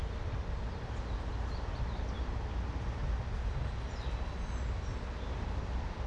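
A car driving, heard as a low steady rumble of road noise, with a few faint bird chirps over it in the first couple of seconds and again about four to five seconds in.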